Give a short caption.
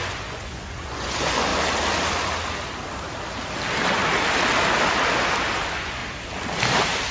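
Surf washing up a sandy beach.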